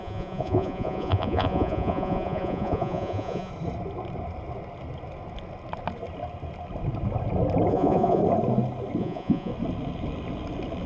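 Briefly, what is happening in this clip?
Scuba divers breathing through their regulators underwater.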